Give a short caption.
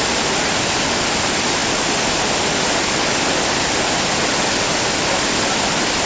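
Steady rush of whitewater pouring over a bedrock drop on a creek, an even, unbroken noise.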